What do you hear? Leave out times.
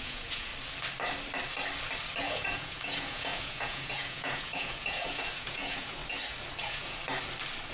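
Metal spatula scraping and clicking against a kadai while onions and green chillies are stirred, with frying sizzle underneath.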